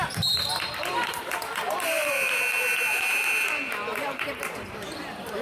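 Gym scoreboard buzzer sounding one steady tone for nearly two seconds, about two seconds in. A short sharp referee's whistle blast comes about half a second in, along with crowd voices and ball bounces on the hardwood, as play stops.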